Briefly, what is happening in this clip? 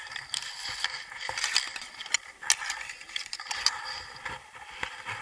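Tall grass brushing and scraping against an action camera and a paraglider harness in irregular bursts, over a steady background hiss.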